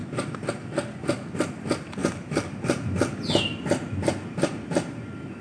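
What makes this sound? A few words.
footsteps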